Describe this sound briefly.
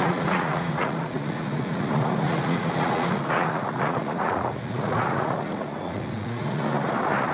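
Off-road vehicle engine running under way, its pitch rising and falling repeatedly as the throttle comes on and off, over a steady rushing noise.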